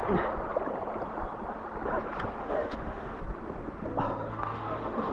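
River water gurgling and splashing around paddleboards, with wind buffeting the microphone. A steady low hum comes in about three and a half seconds in.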